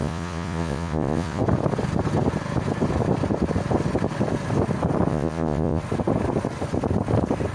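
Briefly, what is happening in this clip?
Wind buffeting the microphone over the running engine of a motorcycle being ridden along a road.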